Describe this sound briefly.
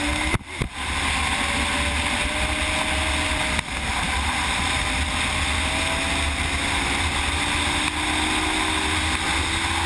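Race motorcycle engine at speed, its pitch climbing and dropping back several times with the throttle, with heavy wind buffeting the onboard microphone.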